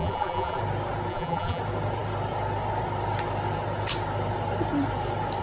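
A handheld lighter being flicked: one sharp click about four seconds in, over a steady faint low hiss, as nylon cord ends are burned to seal them.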